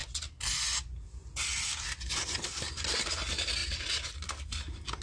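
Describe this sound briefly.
WD-40 aerosol can spraying through its straw onto a strip of emery cloth in several short hissing bursts, with rustling of the cloth being handled in between.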